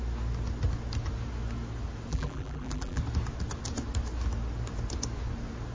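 Typing on a computer keyboard: irregular keystroke clicks, a few about half a second in and a quicker run in the second half, over a low steady hum.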